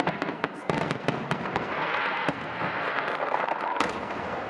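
Aerial fireworks shells bursting: many sharp bangs in quick succession that run together into a continuous din, with one more loud bang about four seconds in.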